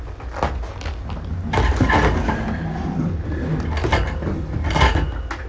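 A series of light knocks and clatters, like things being handled and set down, with the loudest knock about four and a half seconds in.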